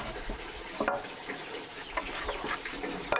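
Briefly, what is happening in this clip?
Steady rush of running water.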